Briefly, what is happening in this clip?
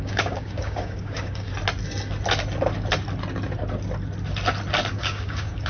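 Two young Kangal dogs eating from a bowl.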